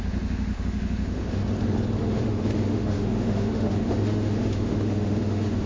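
Adventure motorcycle engine running steadily as the bike rides a rocky dirt track, its note growing a little louder about one and a half seconds in.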